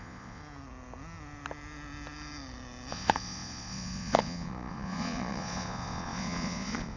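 Small .18-size two-stroke nitro engine of an RC monster truck running, its buzzing pitch rising and falling as the throttle is worked, louder in the second half. Two sharp clicks stand out about halfway through.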